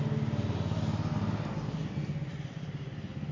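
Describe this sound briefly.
Road traffic going past: vehicle engines swelling and fading one after another.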